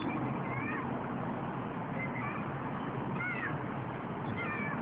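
An animal's short, arching calls, about four of them roughly a second apart, over a steady background hiss.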